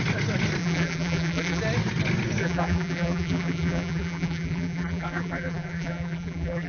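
An engine idling with a low, steady drone, under faint talk in the background.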